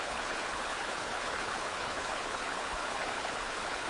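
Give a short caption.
Whitewater river rapids rushing over rocks: a steady, even rush of turbulent water.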